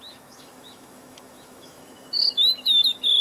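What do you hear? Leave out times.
Male blue-and-white flycatcher singing.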